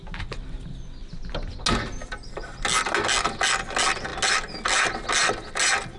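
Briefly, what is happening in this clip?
A socket ratchet on an extension bar is working a bolt on a lawnmower engine.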